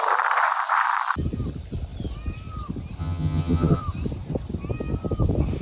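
Wind rushing on the microphone. About a second in, the sound changes abruptly to low wind buffeting, with short arching calls from an animal repeating about once a second over it.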